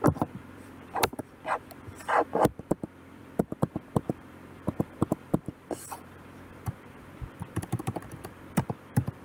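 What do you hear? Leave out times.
Computer keyboard typing: irregular keystroke clicks, some in quick runs and some spaced out, as code is typed.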